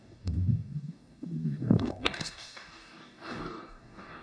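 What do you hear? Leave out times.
Muffled, indistinct voice-like sounds and scattered handling knocks through a covered microphone.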